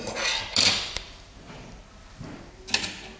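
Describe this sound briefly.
Stainless steel vegetable grater frame and its metal blade inserts being handled, giving a handful of sharp metallic clicks and short scrapes.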